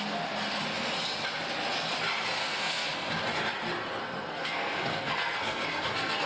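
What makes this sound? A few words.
grinder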